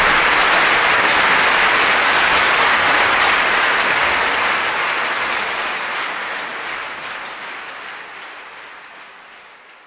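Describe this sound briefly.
Concert audience applauding as the orchestra's final chord dies away. The clapping is steady.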